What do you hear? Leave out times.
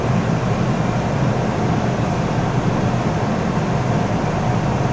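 Steady, even drone of cooling fans in a room of rack-mounted network switches.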